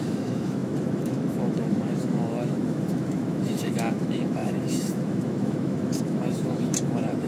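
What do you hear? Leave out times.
Steady airliner cabin noise, an even rumble from the aircraft's engines and air system, with faint voices of people talking here and there.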